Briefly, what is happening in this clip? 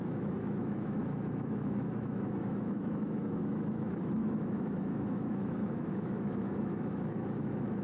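Honda CB400SS single-cylinder engine running under way, heard from on the bike over wind and road noise.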